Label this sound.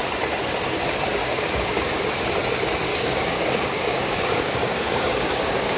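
waterfall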